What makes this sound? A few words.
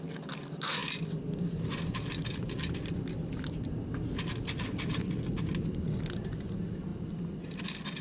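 cat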